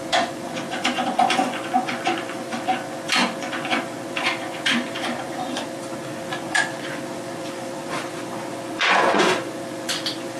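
Screwdriver backing screws out of an overhead projector's head: small irregular clicks and ticks of metal on metal. About eight and a half seconds in comes a louder clatter of knocks as the removed head is set down, over a steady low hum.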